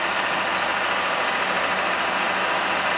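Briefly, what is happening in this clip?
Mitsubishi Fuso 6x4 crane truck's diesel engine running at low speed, growing steadily louder as the truck approaches.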